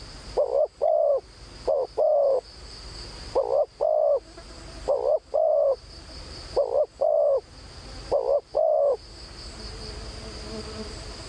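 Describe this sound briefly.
Spotted dove cooing.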